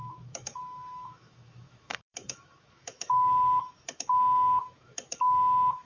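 Censor bleeps over swearing: a string of steady, single-pitched beeps about half a second each. Two faint ones open, then four louder ones follow about one a second from halfway through, with short clicks between them.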